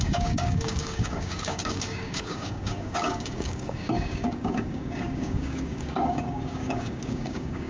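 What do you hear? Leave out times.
Irregular sharp taps and knocks of a hand tool on small stones being set into place against a steel post, some with a brief metallic ring.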